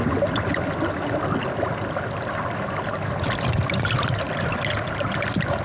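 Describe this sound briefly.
Hot-spring water trickling and lapping in a rock pool.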